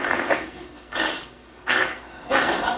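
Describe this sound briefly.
A performer making raspy mouth noises, mock farts, in three bursts.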